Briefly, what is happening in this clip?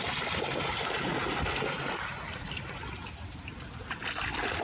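Several dogs splashing as they run and swim in shallow pond water, with occasional barks.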